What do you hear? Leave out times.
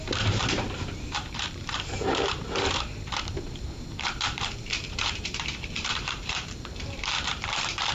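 Rubik's brand 3x3 cube being turned by hand, its plastic layers clicking and clacking in quick irregular runs.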